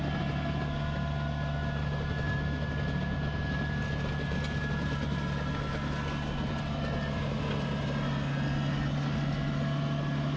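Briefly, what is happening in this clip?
Kubota BX23S compact tractor's three-cylinder diesel running steadily under load as it pulls a land plane through gravel.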